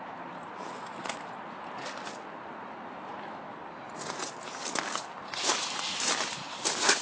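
Footsteps crunching on gravel, irregular and growing denser from about halfway through, over a steady background hiss.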